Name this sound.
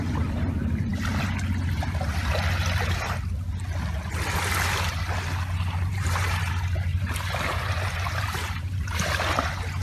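waves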